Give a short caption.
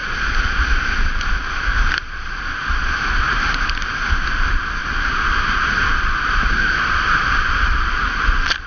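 Wind rushing over the microphone of a camera carried on a sled speeding downhill, mixed with the sled sliding and scraping over the snow: a loud, steady rush with a deep rumble and several brief cutouts.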